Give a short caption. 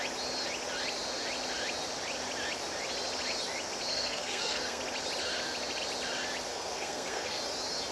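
Outdoor ambience of insects chirping in short pulsed trills that come and go, over a faint steady background murmur.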